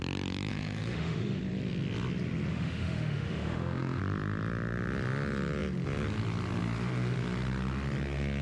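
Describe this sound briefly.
Several pit bikes racing, their small single-cylinder engines revving up and easing off over and over without a break.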